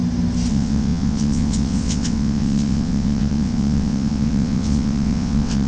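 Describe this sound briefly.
Steady low machine hum of workbench equipment, with a few faint light clicks from small parts being handled.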